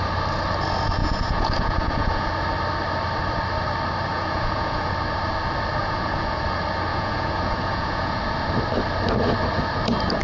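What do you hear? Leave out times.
Recorded sound of a Seagate Barracuda 3.5-inch SATA hard drive with a bad motor IC, the fault that leaves the drive overheating or not spinning.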